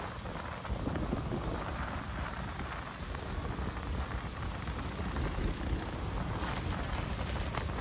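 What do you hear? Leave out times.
Ride noise from a vehicle moving along a wet road.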